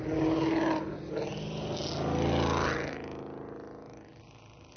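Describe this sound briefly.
V8 and other sports-car engines, mostly Ford Mustangs, accelerating past one after another, revving up through the gears.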